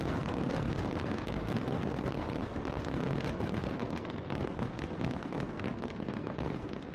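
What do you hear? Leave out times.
Aerial fireworks display: many overlapping booms and crackles in a nearly continuous barrage, as the show heads into its finale.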